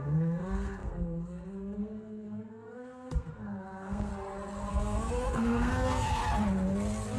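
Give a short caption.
A drift car's engine revving up and down hard, its pitch rising and falling again and again, with tyres skidding and squealing as the car slides.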